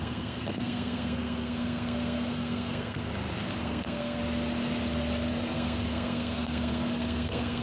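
Plastic head of a flat dry-cloth floor mop knocking about five times as it is pushed over floor tiles and around furniture legs, the loudest knock near the end, over a steady mechanical hum.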